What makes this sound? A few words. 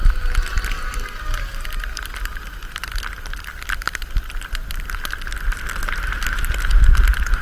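wind noise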